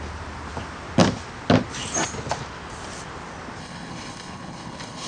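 Two sharp knocks of wooden boards being handled, about half a second apart, followed by a few lighter clacks. A faint low hum stops about half a second in.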